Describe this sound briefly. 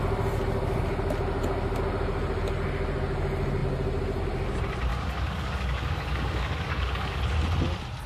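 Leopard main battle tank on the move, its engine and tracks running steadily with a constant whine.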